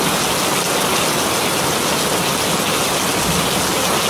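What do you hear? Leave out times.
Steady, faint rain: an even hiss of many drops falling without a break.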